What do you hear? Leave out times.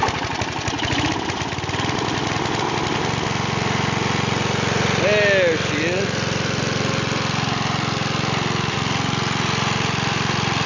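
Single-cylinder 5 hp Briggs & Stratton engine on a 1980 Toro HD Whirlwind push mower pull-started with a little choke.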